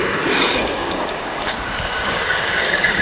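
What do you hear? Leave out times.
Spinning reel being cranked to bring in line, giving a high wavering squeal. Surf washing and wind on the microphone run underneath.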